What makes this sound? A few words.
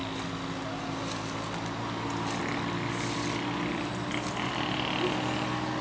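engine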